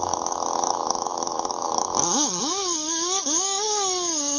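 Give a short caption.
Large two-stroke chainsaw cutting into the trunk of a huge tree, running hard throughout, its engine pitch wavering up and down as the chain bites and eases in the wood.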